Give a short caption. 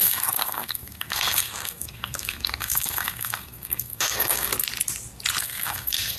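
Slime packed with colourful beads squeezed and kneaded by hand, crackling and crunching in quick irregular bursts.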